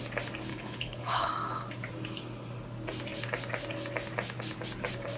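Pump-action mist bottle of face prep spray spritzed in a quick run of short hissing puffs, about six a second. The puffs pause for about two seconds, then start again in another quick run.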